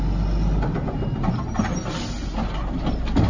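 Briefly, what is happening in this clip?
Automated side-loader garbage truck working at the curb: the diesel engine runs steadily while the hydraulic arm grips, lifts, dumps and sets down carts with knocks and clatter, and air brakes hiss now and then.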